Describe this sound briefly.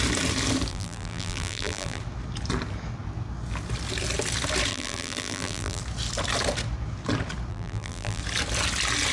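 Sponges soaked in a sudsy mix of Pine-Sol, Murphy's Oil Soap, grated Irish Spring soap and baking soda being squeezed, soapy liquid streaming and trickling out.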